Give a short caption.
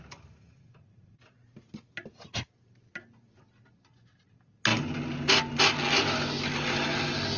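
Drill press running at 1500 RPM, its bit boring a 7/8-inch-deep bolt hole into a hardwood handle, with the cutting noise coming and going over the steady motor hum.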